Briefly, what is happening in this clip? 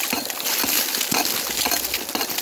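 Small hand digging tool scraping and chopping into dry sandy soil, many short scrapes and knocks in an irregular run, digging out a metal detector target.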